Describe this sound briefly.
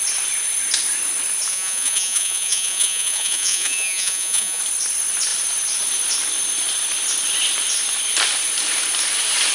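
Forest ambience: a steady high-pitched insect drone runs throughout, with a few short bird calls and occasional faint clicks and snaps.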